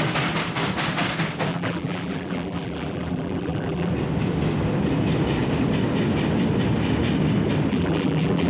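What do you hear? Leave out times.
North British-built R class Hudson steam locomotive working hard, its rapid exhaust beats and steam hiss growing louder as it approaches.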